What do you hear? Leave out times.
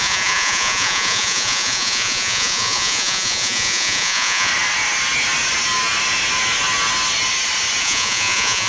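Angle grinder with a cutoff wheel cutting through the lip of a brake dust shield, a loud whine over a gritty grinding noise.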